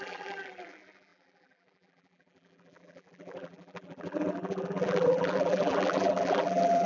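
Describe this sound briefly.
Ather 450X electric scooter's drivetrain whining.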